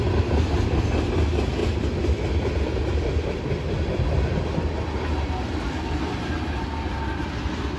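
Freight train of tank cars rolling past, steel wheels running on the rails with a steady rumble. The sound fades over the last few seconds as the last tank car goes by.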